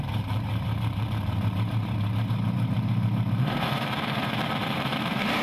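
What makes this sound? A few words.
car engine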